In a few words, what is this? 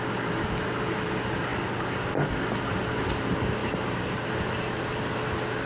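aerosol can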